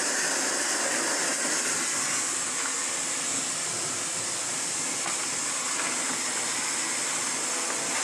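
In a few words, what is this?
pressure washer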